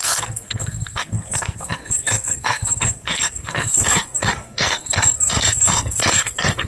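Hooves of a pair of draft horses clip-clopping on a gravel drive, with the crunch and rattle of a covered wagon's wheels, growing louder as the team comes closer.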